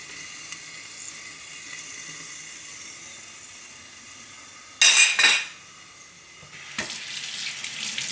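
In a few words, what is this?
water tap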